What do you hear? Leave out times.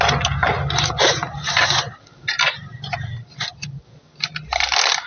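Packaging being handled and opened.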